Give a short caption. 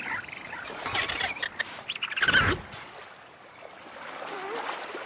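A toddler's short wordless babbles and coos, with small waves lapping at the shore.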